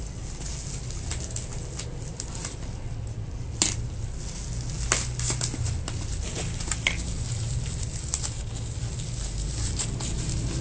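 Plastic packaging being cut and torn open by hand: scattered crinkling and rustling with a few sharper snaps and tears.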